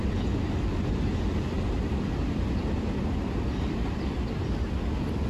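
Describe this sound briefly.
Staten Island Railway electric train pulling away down the track, its low rumble fading steadily as it recedes.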